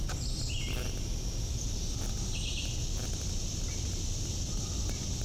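Summer forest ambience: a steady high drone of insects with a couple of short bird calls, one about half a second in and one about two and a half seconds in, over a low rumble.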